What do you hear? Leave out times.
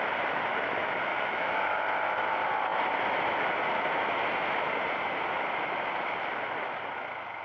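Motorcycle riding at night: wind rushing over the on-bike microphone, with the engine's pitch rising and falling as the rider changes speed.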